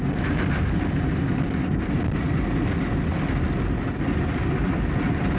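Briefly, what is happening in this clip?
Jet airliner rolling out on the runway after landing, heard from inside the cabin: a steady rumble from the wheels, engines and airframe, slowly easing as the plane slows.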